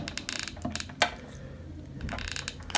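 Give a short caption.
Hot glue gun's trigger clicking in three short runs of faint clicks as glue is pressed out onto a plastic holder, with a few light taps between.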